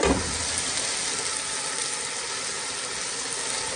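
Cabbage stir-fry sizzling steadily in a pan under a glass lid, with fine crackles throughout. A single clink comes just after the start as the lid settles onto the pan.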